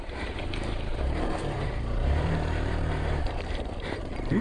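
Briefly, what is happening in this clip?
Motorcycle engine running at low speed, its revs rising and falling in short swells with the throttle.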